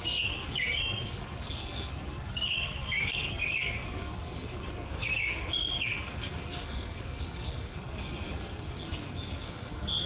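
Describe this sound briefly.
A creek flowing with a steady low rush.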